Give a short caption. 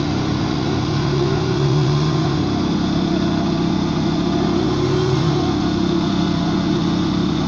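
A machine's engine running steadily.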